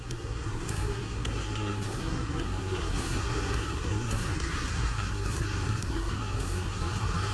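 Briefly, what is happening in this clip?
Motorcycle engine running steadily at low speed through traffic, heard from the rider's helmet camera with a rush of wind over the microphone.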